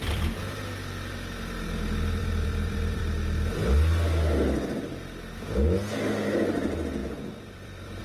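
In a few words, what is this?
car engine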